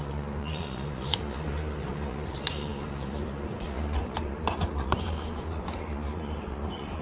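Paper and card handled by hand, sliding and rustling while a small card is fitted into a wooden photo frame, with several light clicks and taps from the card and frame, over a steady low hum.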